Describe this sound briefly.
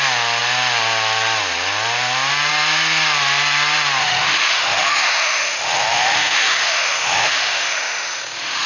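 Stihl MS 180 C two-stroke chainsaw cutting branches off a felled trunk.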